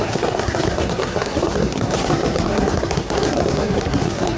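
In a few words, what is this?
fireworks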